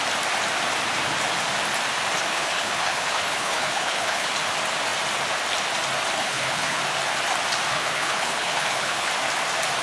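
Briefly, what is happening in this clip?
Steady rain falling, a bright, even hiss with little low rumble, with a few sharper drop ticks now and then.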